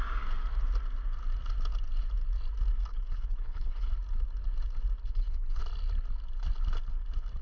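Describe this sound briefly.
Wind buffeting the microphone of a chest-mounted GoPro on a moving electric scooter, a constant deep rumble over the running noise of the ride, with a few short knocks here and there.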